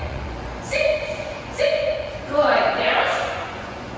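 A high-pitched voice making short, drawn-out sounds, with a longer, breathier one about three seconds in. No words can be made out.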